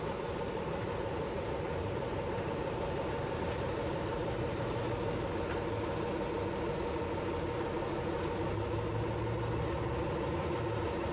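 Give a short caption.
Radio-controlled construction models' electric motors and hydraulic pump whining steadily at a constant pitch, with a lower rumble that swells and fades.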